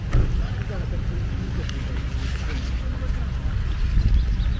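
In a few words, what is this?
footsteps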